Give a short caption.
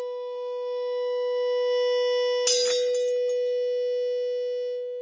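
A loudspeaker, driven by a signal generator, plays a loud steady tone set to the wine glass's resonant frequency.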